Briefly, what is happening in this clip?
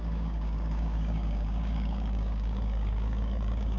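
Holden 355 stroker V8 on an engine stand running at a steady speed through open header pipes, a loud even beat with no change in pace. It is a newly built engine on its bench test, bedding in the new cam and lifters.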